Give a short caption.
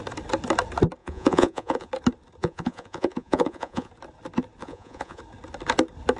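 Floodwater splashing and gurgling as it drains through a street storm drain grate partly clogged with leaves and plastic, a dense patter of small splashes.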